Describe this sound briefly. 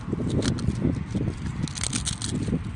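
Metal spoon clicking and scraping against a china bowl of abgosht while flatbread is torn and crumbled into the broth.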